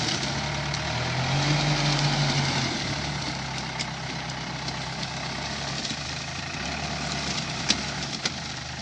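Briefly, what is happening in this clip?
Bobcat B900 backhoe loader's diesel engine running, its revs rising and falling several times as the machine works its way onto and along the railway track.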